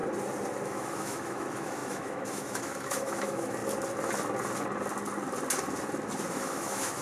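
Cable-car gondola cabin running along its cable: a steady mechanical hum and rattle, with a few light clicks.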